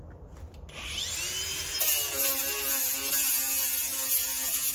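Angle grinder fitted with a coarse buffing pad: the motor starts about a second in and its whine rises as it spins up, then the pad scrubs loudly against the enamel-painted steel, taking the old paint and stickers back before repainting. It lets go near the end.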